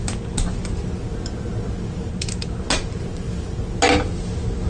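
Small steel tool parts handled and set down: half a dozen separate sharp metal clicks and taps, the loudest about three and four seconds in, the second with a short ring.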